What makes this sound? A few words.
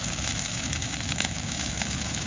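fire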